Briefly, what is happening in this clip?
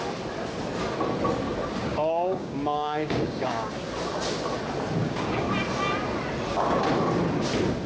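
Busy bowling alley din: balls rumbling down the lanes and pins clattering, with a few sharp knocks and people's voices.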